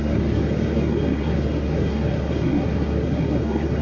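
Helicopter cabin noise in flight: a loud, steady engine and rotor drone.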